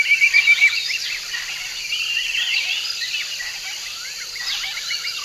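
Forest ambience: a quick trill of short chirping notes in the first second, then scattered bird chirps and whistles over a steady high insect hiss.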